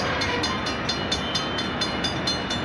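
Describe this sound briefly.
Freight train cars rolling steadily past a grade crossing.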